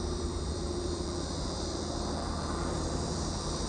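Steady high-pitched insect chorus, a continuous trill, over a low steady rumble.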